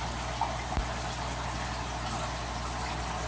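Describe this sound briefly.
Aquarium water circulating: steady trickling and bubbling over a low, even hum.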